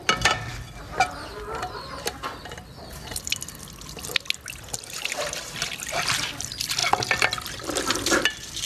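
Water being filled into a container, splashing and trickling unevenly, heaviest in the second half and dying down near the end.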